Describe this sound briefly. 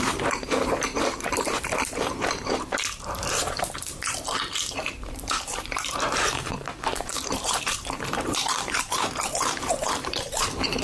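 Close-miked eating of Kyochon Honey Combo fried chicken: many crisp crunches as the coated chicken is bitten, mixed with wet chewing.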